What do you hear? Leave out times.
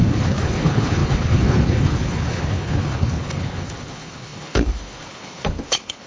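Rushing whitewater.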